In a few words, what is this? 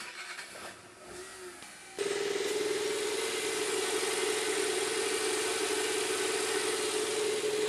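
car engine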